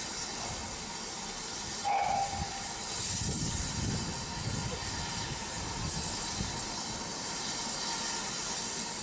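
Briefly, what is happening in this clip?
GWR 4575 class 2-6-2 prairie tank steam locomotive starting its train: a steady hiss of steam from its open cylinder drain cocks.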